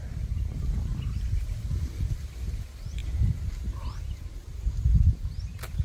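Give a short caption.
Outdoor rural ambience.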